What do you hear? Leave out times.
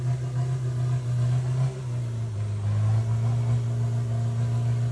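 A motor on an off-road Toyota Hilux competition truck running hard and steadily under load.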